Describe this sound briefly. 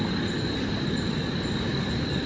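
Steady mechanical drone of running machinery, a constant hum and hiss with a thin, high, unchanging whine over it.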